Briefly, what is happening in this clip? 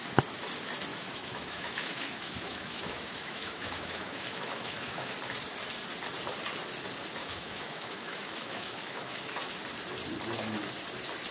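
Steady rain falling: a dense, even hiss of drops with fine individual drop ticks.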